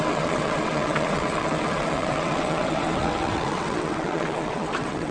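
A vehicle running steadily with engine hum and road noise.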